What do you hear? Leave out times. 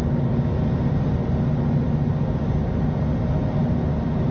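MAN A23 Lion's City G articulated bus's diesel engine idling steadily while the bus stands still.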